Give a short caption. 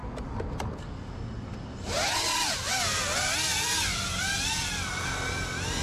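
Scattered clicks and a low rumble of handling.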